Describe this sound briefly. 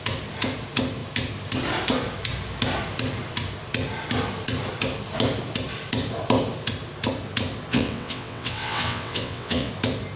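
Stone pestle pounding bird's-eye chilies in a stone mortar.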